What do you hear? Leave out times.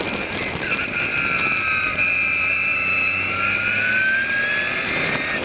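Maserati Barchetta's twin-turbo V6 race engine at full lap pace, heard from on board: its pitch climbs steadily through each gear and drops back at the shifts and braking, again and again, over a constant rush of wind and road noise.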